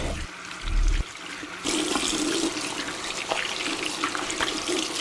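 Tap water running in a thin stream from a mixer faucet into a stainless steel sink. It starts suddenly about two seconds in, after two short low rumbles.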